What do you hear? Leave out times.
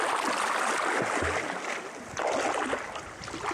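Shallow seawater sloshing and splashing around a camera held at the surface beside a swimming snorkeler, the sound rising and falling unevenly with her strokes and the camera's movement.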